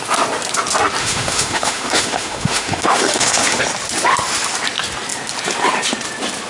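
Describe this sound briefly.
Borzois giving short whines and panting, with scattered clicks and knocks throughout.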